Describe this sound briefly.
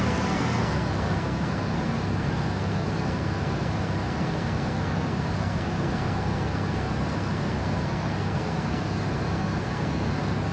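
An 18-wheeler truck on the move: a steady low engine drone mixed with road noise.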